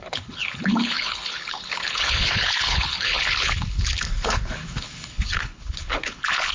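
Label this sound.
pouring water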